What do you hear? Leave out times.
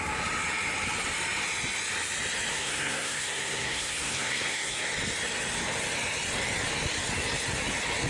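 Steady, loud rushing hiss of road travel.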